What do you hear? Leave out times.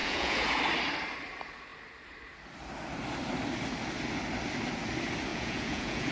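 Passenger multiple-unit trains running through a station at speed, heard as several separate passes that swell and fade, with wheels on rail.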